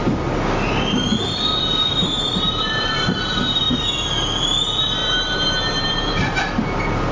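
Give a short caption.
Inside a New York City Subway R62A car on the 1 train: steady rumble of wheels on track.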